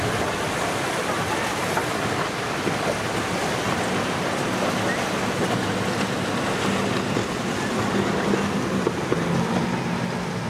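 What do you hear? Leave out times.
Waves and surf washing steadily, with wind buffeting the microphone.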